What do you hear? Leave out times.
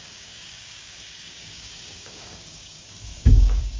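Carbonated soda fizzing in a cup just after being poured, a soft, steady hiss of bursting bubbles.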